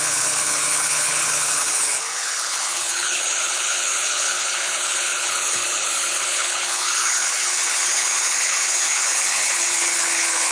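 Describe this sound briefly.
Corded angle grinder running and cutting through the steel lock on a box truck's rear door.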